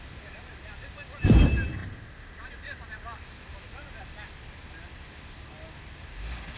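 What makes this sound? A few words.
off-road vehicle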